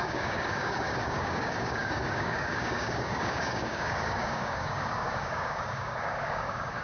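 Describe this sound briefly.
Electric locomotive hauling passenger coaches approaches and passes: the running noise of wheels on rails grows steadily louder, with a steady high whine during the approach.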